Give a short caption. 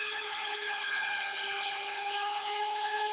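Compact electric trim router running at full speed, a steady high whine with many overtones as it cuts a channel into the shield face.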